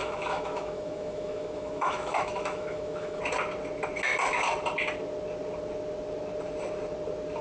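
Scattered light knocks and clicks of kitchen containers and lids being handled on a countertop, the loudest cluster about four seconds in, over a steady faint hum.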